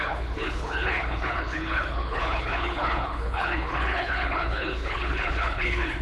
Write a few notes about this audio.
Walking through the site in protest, People and students occupied the Legislature Yuan